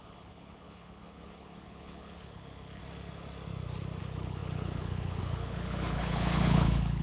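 A motor vehicle approaching along the road and passing close by: its engine and tyre noise grow steadily louder over several seconds, peak near the end, then start to fade.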